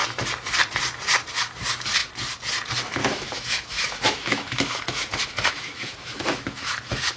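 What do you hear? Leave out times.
Fingers rubbing and pressing crumbly cookie-dough mix against the inside of a small plastic mixing bowl: an irregular run of soft, scratchy rustles and little clicks. The mix is still crumbly and has not yet come together into a dough.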